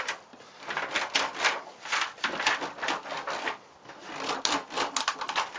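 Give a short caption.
Thin aluminium foil oven liner crinkling in irregular spells as a wooden rolling pin is rolled along its folded seam and hands press the foil flat over the wire inside.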